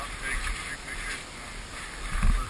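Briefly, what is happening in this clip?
Wind buffeting a helmet-mounted action camera's microphone in uneven low gusts, with the irregular crunch of crampon footsteps in hard snow.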